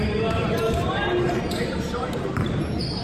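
A basketball bouncing a few times on a hardwood gym court under spectators' chatter, echoing in a large gymnasium.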